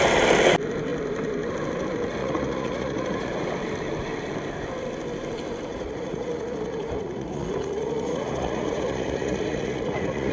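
Brushed 540 electric motor and gearbox of an Axial SCX10 III RC crawler whining as it drives, the pitch dipping and rising with the throttle. A louder passage cuts off abruptly about half a second in.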